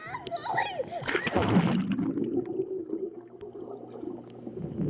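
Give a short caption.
Water splashing in a swimming pool, heard from a waterproof action camera at the waterline.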